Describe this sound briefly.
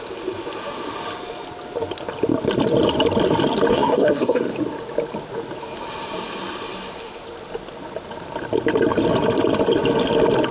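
Scuba diver breathing through a regulator underwater.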